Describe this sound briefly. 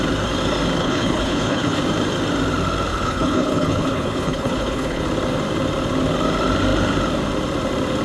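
Honda Gold Wing flat-six motorcycle engines running steadily at parking-lot speed, with small rises and falls in pitch.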